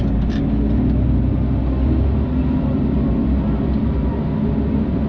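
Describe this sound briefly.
Tractor engine running steadily under load while pulling a reversible plough through the soil.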